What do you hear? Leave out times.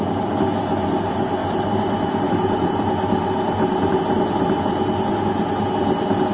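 Beko front-loading washing machine spinning its drum.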